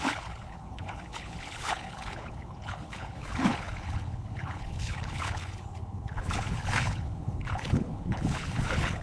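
Footsteps wading through shallow water in flooded grass: an uneven series of splashes and swishes, about one a second.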